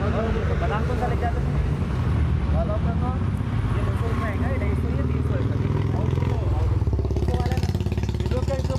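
Steady low rumble of a motor vehicle engine running close by, with people talking indistinctly over it.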